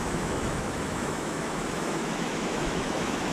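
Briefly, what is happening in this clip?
Rushing whitewater of a fast, shallow trout stream pouring over rocks, a steady loud roar with a couple of soft knocks.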